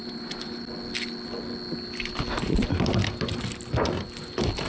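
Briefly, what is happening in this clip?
A small speckled trout flopping on wooden pier boards.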